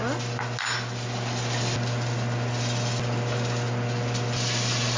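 Kitchenware clinking: three sharp clinks of dishes or utensils in the first second, over a steady low hum that runs throughout.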